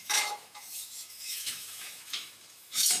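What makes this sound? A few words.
tools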